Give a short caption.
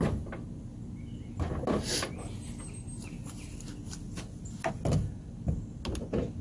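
Scattered light clicks and knocks as a cordless drill and a screw are handled against the Jeep Cherokee's door pillar.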